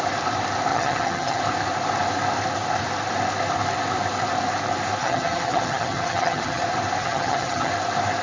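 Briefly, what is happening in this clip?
Siemens Siwamat 285 front-loading washing machine tumbling sudsy laundry in its drum, the motor running with a steady hum and the water and foam sloshing.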